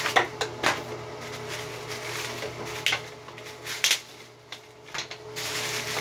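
Plastic wig packaging crinkling and rustling as it is opened and the wig is pulled out, with several sharp crackles in the first second and more about three and four seconds in.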